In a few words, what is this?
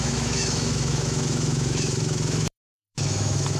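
vehicle engine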